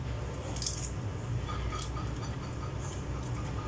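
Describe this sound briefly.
Small wet crackles and clicks of shrimp being peeled and handled with bare fingers and eaten, a few at a time, over a steady low hum.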